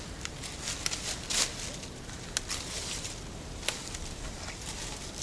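Footsteps rustling and crunching through dry fallen leaves in an irregular walking rhythm, with a few sharp clicks along the way.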